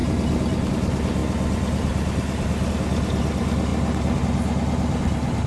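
1955 Ford Thunderbird's 292 Y-block V8 idling steadily, heard close to the exhaust tips that exit through the rear bumper.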